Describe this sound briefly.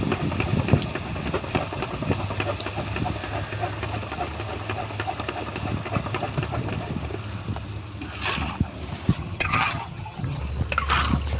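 Golgappa puris deep-frying in hot oil in a kadhai.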